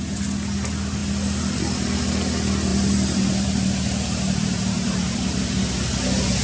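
A motor vehicle's engine running steadily, a low hum with an even hiss over it that grows slowly louder.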